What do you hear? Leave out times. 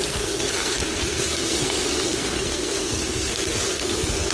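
Chicken in green Thai curry sauce sizzling in a frying pan on a gas camping stove as it is stirred, nearly cooked.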